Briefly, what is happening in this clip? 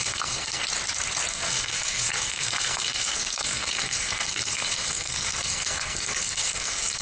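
Small tabletop pot fountain: thin streams of water trickling from a tilted jug into a bowl and splashing into the basin below, a steady patter of fine splashes.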